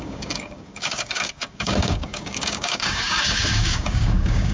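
1993 Nissan pickup's 2.4-litre four-cylinder engine being restarted: keys rattle and click at the ignition, the starter cranks about one and a half seconds in, and the engine catches and settles into a steady idle.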